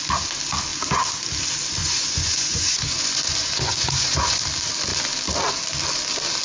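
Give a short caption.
Diced onions frying in hot oil in a skillet.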